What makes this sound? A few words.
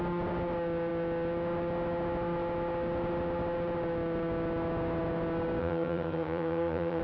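RC plane motor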